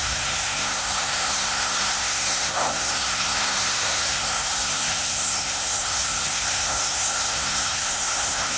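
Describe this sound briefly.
Pressure washer spraying floor mats: a steady hiss of water jetting onto the mats, with a faint low hum underneath.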